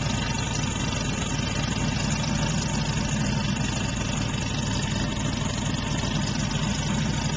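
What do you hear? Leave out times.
Turbocharged 1835cc air-cooled VW flat-four with a blow-through setup, idling steadily on an engine test stand while it is being tuned.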